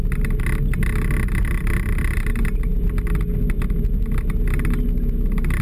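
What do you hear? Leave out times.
Engine of a small off-road vehicle running at steady trail speed, a continuous drone, mixed with wind rushing over the hood-mounted microphone.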